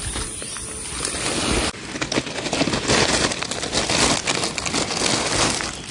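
A steady high-pitched hiss that cuts off suddenly about one and a half seconds in, followed by dry leaf litter crackling and rustling and a knife scraping as hands pick and trim the stems of red-capped bolete mushrooms.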